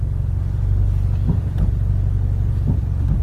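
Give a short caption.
A 2015-or-later Ford Mustang heard from inside the cabin, moving forward slowly.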